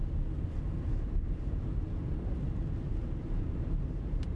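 Steady low rumble inside the cab of a 2007 Dodge Ram 3500 turbo-diesel pickup driving on a wet road in heavy rain: engine and tyre noise on the wet pavement, with rain on the windshield.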